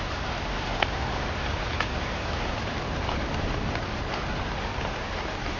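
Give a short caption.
Steady rain, an even hiss with the odd louder drop landing close by.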